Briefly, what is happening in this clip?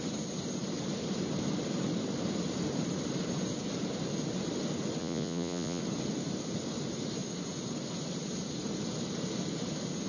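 Airbus H145 police helicopter running on the ground with its rotors turning: the steady high whine of its twin turboshaft engines over the rushing noise of the rotor.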